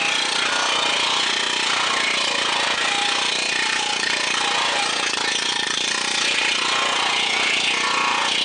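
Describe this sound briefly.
Planishing hammer running steadily, its dies working over a sheet-metal motorcycle fender panel to smooth out a freshly shrunk area.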